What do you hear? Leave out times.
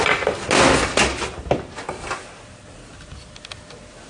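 Front panel of an Aerocool Split computer case being fitted back onto the steel chassis and pressed home by hand.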